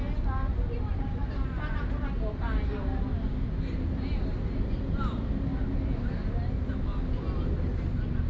Xindian District - chat
in the Park, Engineering Noise, Several chat between foreign workers and the elderly, Zoom H4n+ + Soundman OKM II
New Taipei City, Taiwan, 28 June 2012, ~16:00